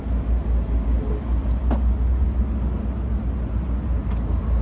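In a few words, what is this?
boat engine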